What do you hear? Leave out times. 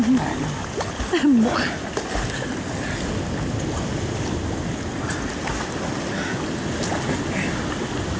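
Shallow seawater sloshing and splashing around a wading man and a swimming Rottweiler. Two loud, short vocal cries stand out.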